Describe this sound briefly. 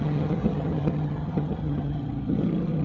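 Yamaha YZ250F four-stroke single-cylinder dirt bike engine running while the bike rides over rough dirt, with scattered knocks and rattles from the bike.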